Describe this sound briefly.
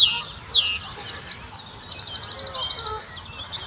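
Spring birdsong from many songbirds at once.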